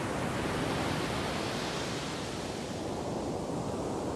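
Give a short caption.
Ocean surf.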